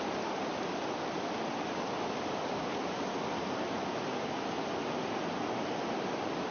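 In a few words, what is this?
river rapid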